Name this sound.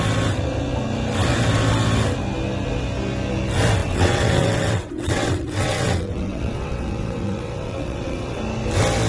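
sewing machine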